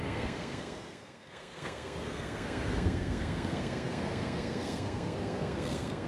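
Wind buffeting the microphone over the steady wash of ocean surf breaking on a sand beach, easing briefly about one and a half seconds in.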